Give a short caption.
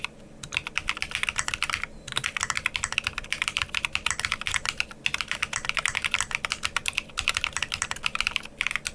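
Fast, steady typing on an LZ Phase custom mechanical keyboard. It has a polycarbonate bottom housing and plate, lubed and filmed Cherry-top SP-Star Sacramento switches, and tall SA-profile keycaps. Keystrokes come in quick runs.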